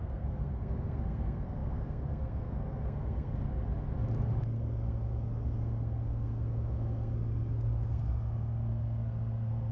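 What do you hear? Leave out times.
Cab sound of a Chevy Duramax turbodiesel pickup cruising at highway speed while towing a heavy fifth-wheel: a dense engine and road rumble.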